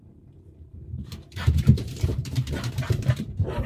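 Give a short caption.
Small dogs scrabbling close by.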